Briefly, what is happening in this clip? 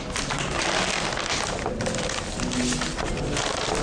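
Irregular rustling and crinkling with scattered small clicks.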